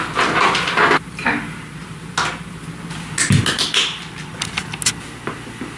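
A scattering of light clicks and knocks, with a louder knock and thump a little before three and a half seconds in, followed by a quick cluster of sharp clicks.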